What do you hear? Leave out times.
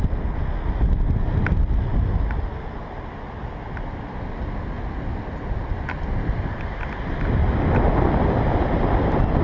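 Wind buffeting the microphone of a camera riding on a moving recumbent tricycle, with road rumble.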